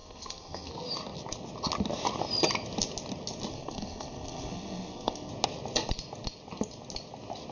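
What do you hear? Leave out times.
A dog's claws click and scrabble on wet concrete, with the snaps and splashes of it biting at water, over a steady hiss.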